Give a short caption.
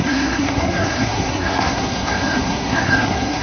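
Iveco side-loader garbage truck's diesel engine running as it manoeuvres.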